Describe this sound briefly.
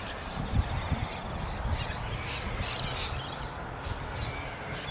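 Outdoor ambience of small birds chirping over and over, over a low, uneven rumble of wind on the microphone.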